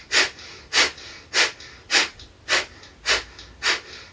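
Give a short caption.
Kapalabhati (breath of fire) breathing.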